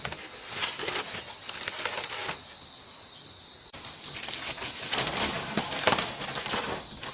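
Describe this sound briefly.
Steady high insect chorus.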